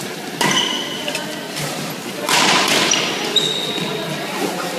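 Badminton rally: several sharp cracks of rackets striking the shuttlecock, the loudest about two and a half seconds in, with short high squeaks of court shoes on the wooden floor.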